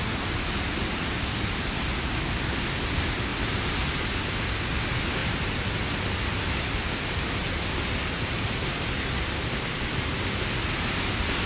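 Rushing of churning white water: a loud, steady, even roar of turbulent water that starts abruptly and holds without change.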